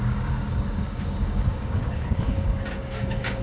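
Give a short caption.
A motor vehicle's engine running steadily just after being started.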